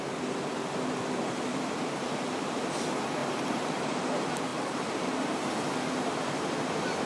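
Steady noise heard from the top deck of a Hong Kong double-decker tram, with a faint low hum underneath and no sudden events.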